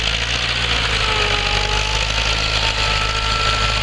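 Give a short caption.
1956 International B-250's four-cylinder diesel engine running steadily under load as the tractor pulls a two-furrow reversible plough through the ground.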